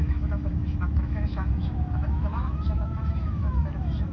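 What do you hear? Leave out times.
Steady low cabin rumble of an Airbus A350-941 climbing out after takeoff, from its two Rolls-Royce Trent XWB-84 engines and the airflow, heard from inside the cabin over the wing, with a steady hum underneath.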